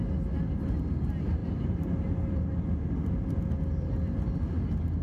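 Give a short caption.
Airbus A320 cabin noise heard from a seat behind the wing while taxiing: a steady, even low rumble of the engines at low thrust and the airframe rolling, with a faint steady hum above it and no spool-up.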